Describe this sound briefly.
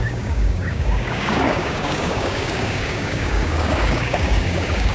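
Sea surf.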